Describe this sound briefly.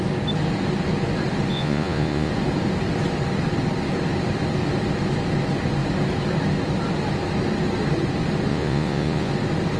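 Steady cabin drone inside an Airbus A320-232, its IAE V2500 engines running at low power as it moves slowly on the ground before takeoff, mixed with the cabin air-conditioning hum.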